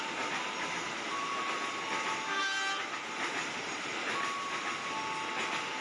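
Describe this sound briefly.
Locomotive-hauled passenger train running past with a steady rumble and wheel clatter.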